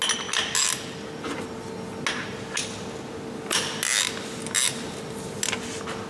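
Metal tools clinking and knocking in a workshop, with several sharp clinks and a few short scraping sounds, over a faint steady hum.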